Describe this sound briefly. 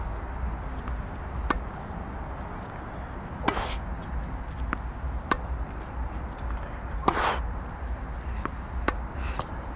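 Tennis rally drill.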